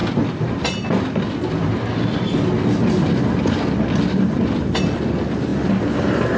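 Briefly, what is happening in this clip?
Tram running along its track.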